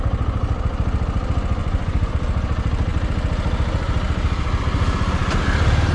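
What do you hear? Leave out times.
A motorcycle being ridden, with heavy wind rush on the microphone.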